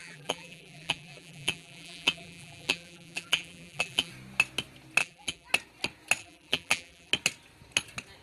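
Two hand hammers chipping old mortar off used fired-clay bricks: sharp, uneven knocks about two or three a second, from two people working at once.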